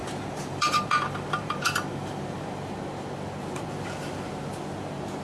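A handful of sharp metal-on-metal clinks, each with a brief ring, come about a half to one and a half seconds in as tools and parts are handled on a steel workbench. After that only a faint steady hum remains.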